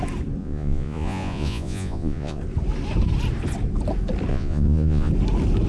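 Wind buffeting the microphone: a low, fluttering rumble with a few faint ticks over it, growing slightly louder toward the end.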